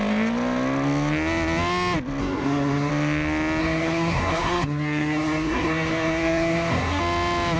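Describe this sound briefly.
Race motorcycle's engine heard from onboard while lapping a circuit. The revs sink slowly and climb again several times, with the engine note breaking off briefly a few times.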